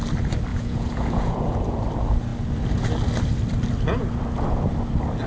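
Wind buffeting the microphone over a steady low hum from a fishing boat's engine, with water washing against the hull.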